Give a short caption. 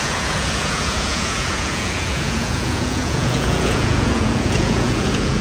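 Steady hiss of rain and traffic on a wet city street.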